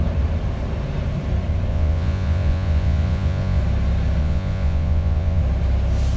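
Volvo B10TL bus's diesel engine running with a steady low drone, heard from inside the passenger saloon. A short hiss of air comes near the end.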